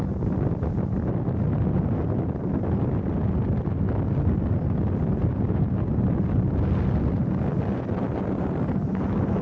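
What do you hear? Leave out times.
Wind buffeting the microphone aboard a moving boat, over the steady hum of the boat's motor.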